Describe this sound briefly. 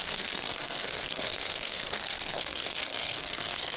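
Bonfire burning.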